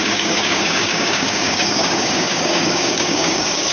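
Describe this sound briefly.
Sheet-fed offset printing press running steadily: a continuous dense clatter and hiss from its rollers, grippers and sheet delivery as sheets are printed and stacked.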